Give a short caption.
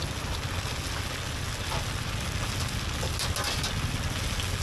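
An egg-coated pastry deep-frying in a large wok of hot oil: a steady sizzle with a low rumble underneath and a few sharp clicks.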